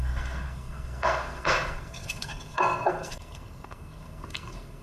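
A ceramic plate knocked and clacked against a wooden table as it is set down: four sharp knocks in the first few seconds, then a few faint ticks.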